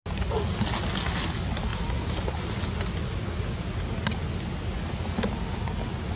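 Rustling of leaves and branches, with a few scattered sharp twig snaps, over a steady outdoor hiss. The sound drops out briefly right at the start.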